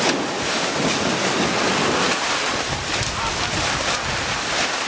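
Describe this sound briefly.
Storm wind and heavy rain.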